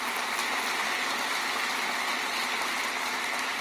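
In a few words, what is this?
applause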